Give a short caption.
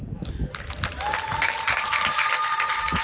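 An audience applauding, a dense patter of clapping hands.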